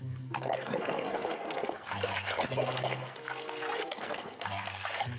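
Muddy water in a basin splashing as a toy car is swished through it by hand.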